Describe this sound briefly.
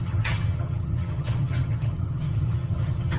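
Hardware and frame parts being handled during furniture assembly: scattered clicks and knocks.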